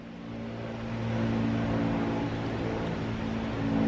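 A steady, low mechanical hum from an engine or motor running at an even speed, growing a little louder over the first second or two.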